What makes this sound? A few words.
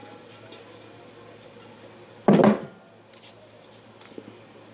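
paper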